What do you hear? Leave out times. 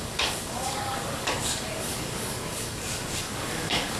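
Chalk tapping and scraping on a chalkboard as formulas are written: a few short, sharp taps early on.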